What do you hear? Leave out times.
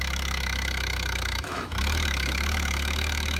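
A tractor's diesel engine running hard through a short open vertical exhaust stack, a loud, steady, low-pitched drone that shifts in pitch a few times. It is pouring thick black smoke from the stack, a sign of heavy fuelling under load.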